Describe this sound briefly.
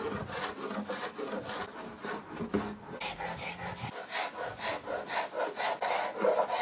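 Hand pull scraper dragged in repeated strokes across a pine top, scraping off an old wax finish.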